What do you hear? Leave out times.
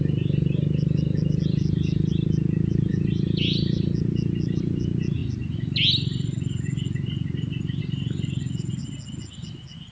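Riverbank evening wildlife.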